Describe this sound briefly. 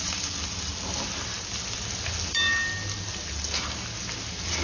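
Soaked val dal and dry spices sizzling in oil in a steel kadai while being stirred with a metal spoon, which scrapes and clinks against the pan now and then.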